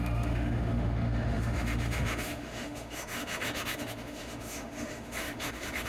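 Cardstock panels being handled and slid over a card and craft mat, with light rubbing and scattered small scrapes and ticks as liquid glue is dabbed onto a black card panel.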